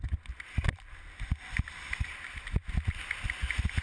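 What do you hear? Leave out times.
Skis scraping and carving over hard-packed snow, with wind rushing over a helmet-mounted camera.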